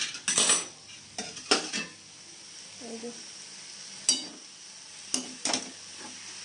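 Vegetables frying and sizzling in oil in a kadai while a spatula stirs them, making irregular scrapes and clinks against the pan.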